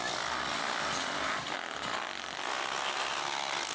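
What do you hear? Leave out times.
Yamaha FZ's single-cylinder engine revving during a wheelie, its pitch rising and falling as the throttle is worked.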